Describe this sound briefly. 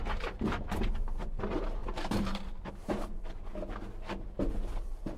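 Footsteps on the rocky floor of a mine tunnel: a string of irregular scuffs and knocks, with the closed-in sound of a small underground space.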